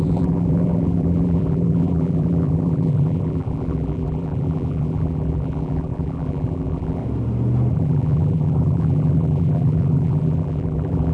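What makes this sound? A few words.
truck engine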